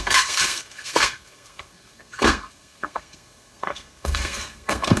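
Boxed products and packaging being handled and set down by hand: a run of rustles and knocks, with a sharp knock about two and a half seconds in and a cluster of handling noise near the end.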